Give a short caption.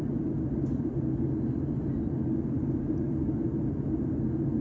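Steady roar of a Boeing 737 jet airliner in flight, heard inside the passenger cabin: engine and airflow noise with a deep rumble.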